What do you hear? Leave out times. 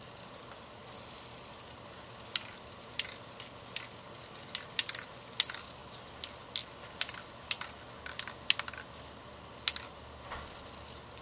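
Rust-Oleum American Accents aerosol spray paint can giving many short, separate spurts, spattering star specks onto the canvas.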